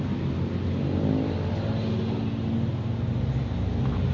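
A motor vehicle engine running steadily at idle with a low drone.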